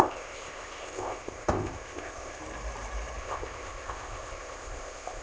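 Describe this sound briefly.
Blended tomato-and-onion sauce sizzling and bubbling in hot oil in a pan while a spoon stirs it, knocking against the pan now and then.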